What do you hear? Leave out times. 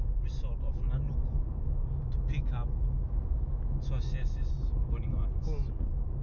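Steady low rumble of a Subaru car's engine and tyres, heard from inside the cabin while driving, with people talking over it.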